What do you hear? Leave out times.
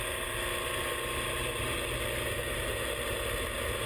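Motorcycle engine running at a steady cruising speed, its pitch drifting only slightly, under steady wind and road noise.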